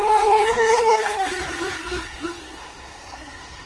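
Electric RC speedboat's TP Power 4070 brushless motor on 6S whining at full speed on a pass. Its pitch climbs a little about a second in, then drops and fades as the boat runs away.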